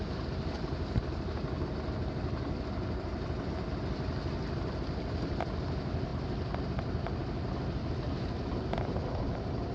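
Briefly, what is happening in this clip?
A small wooden boat's engine running steadily while under way, with water washing past the hull.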